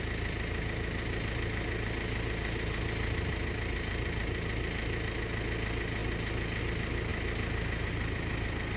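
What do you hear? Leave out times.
Engine running steadily at a constant speed, powering the hydraulics of a Palfinger PC2300 crane as its boom is moved, with a steady high whine over the engine note.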